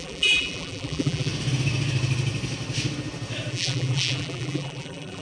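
A motor vehicle's engine passing, heard as a low buzzing hum that swells from about a second in and fades near the end. A short high-pitched chirp sounds just before it, and a few faint clicks.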